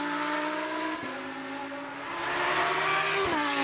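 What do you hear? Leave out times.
Lamborghini Huracán Super Trofeo EVO race car's 5.2-litre naturally aspirated V10 at speed.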